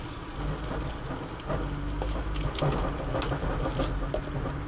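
Rice frying in a pan on a portable gas stove: a steady sizzle with scattered light ticks as crispy fried onions are shaken into the pan. A single sharp clack near the end.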